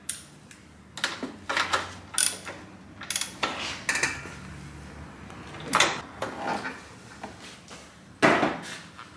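Ratchet and spark-plug socket clicking and clanking as a spark plug is screwed back into a scooter engine, with scattered tool knocks and a louder knock near the end.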